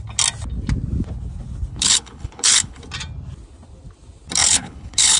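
Ratchet wrench with a 19 mm socket working the hub assembly's mounting bolts loose. Short bursts of ratchet clicking come on the back-strokes, in three pairs about two seconds apart.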